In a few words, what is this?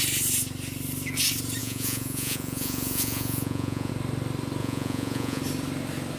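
tyre air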